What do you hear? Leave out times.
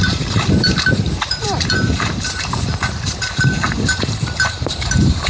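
Open-field sound around a herd of grazing water buffaloes: scattered soft clicks and rustles, and low rumbles.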